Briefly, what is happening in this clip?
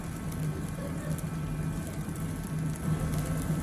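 Steady restaurant room noise: a constant low hum under a soft hiss, around a tabletop charcoal grill with meat cooking on it.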